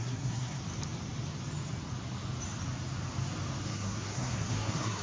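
Steady low rumble with an even hiss: outdoor background noise.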